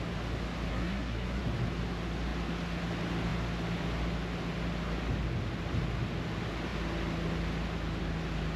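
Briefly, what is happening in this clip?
A passenger ferry's engines running steadily under way, a low drone with a steady hum, over the rushing water of the churned-up wake.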